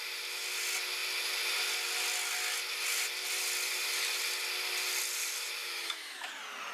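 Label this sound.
wood lathe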